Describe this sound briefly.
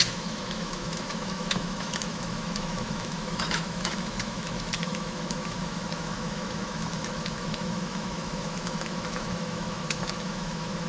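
Stovetop cooking: a steady hum and hiss with a few sharp clicks of utensils.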